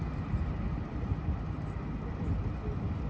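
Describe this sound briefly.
Steady outdoor street noise dominated by a low, uneven rumble, with no distinct event standing out.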